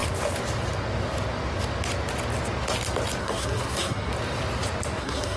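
Clear borax-activated glue slime being squeezed and stretched by hand, giving scattered small sharp clicks and pops.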